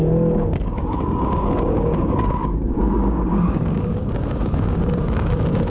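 Drift car's engine running hard as the rear tires skid through a slide, the engine note shifting about half a second in with a brief lull near the middle.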